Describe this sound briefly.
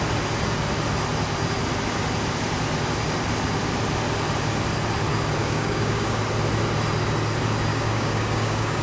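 Belt-driven electric motors of a recycling machine running steadily, with a constant low hum under an even mechanical whir.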